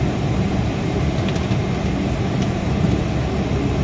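Steady low rumble inside a Boeing 777-200 airliner's cabin as it moves slowly on the ground, with a faint thin high whine over it.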